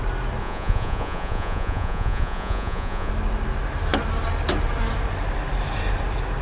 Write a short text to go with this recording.
listening to the city through open window of residency house